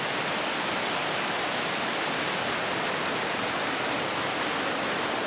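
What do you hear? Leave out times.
Loud, steady rushing of a whitewater mountain torrent pouring through a narrow rock gorge.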